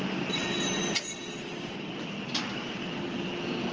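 CNC press brake's hydraulic drive running with a steady hum, with a brief high metallic ringing about half a second in and two sharp metallic clinks, about one and two and a half seconds in.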